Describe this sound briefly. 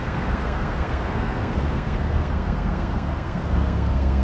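Street traffic: steady road noise of cars driving past.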